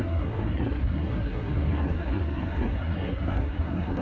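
Tsukuba Express electric train running at speed, heard from inside the front car: a steady low rumble of the running train on the rails.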